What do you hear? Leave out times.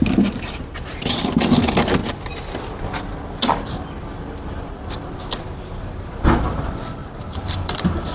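Scattered clicks and taps of shims being handled and set on a wooden window sill while it is levelled.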